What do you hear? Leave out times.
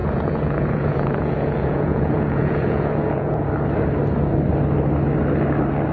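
Formation of military helicopters, a Denel Rooivalk attack helicopter and Atlas Oryx transport helicopters, flying past together: a loud, steady drone of rotors and turbine engines with a low, even hum.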